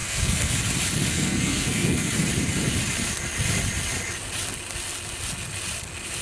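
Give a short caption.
Homemade fan of silver indoor fountains (ice fountains) hissing steadily as they spray sparks and burn down one by one, with wind rumbling on the microphone.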